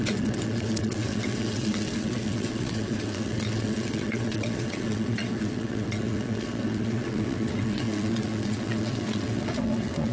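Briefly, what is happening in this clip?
Egg-yolk-coated rice frying with diced ham and sausage in a nonstick wok: a steady sizzle under the scraping and light tapping of a wooden spatula stirring it through.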